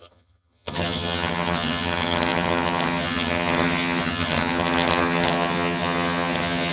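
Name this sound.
string trimmer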